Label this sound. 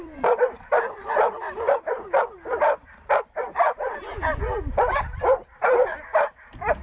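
dog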